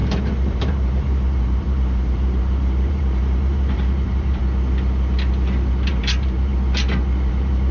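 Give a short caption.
Fishing boat's engine running steadily underway, a constant low drone.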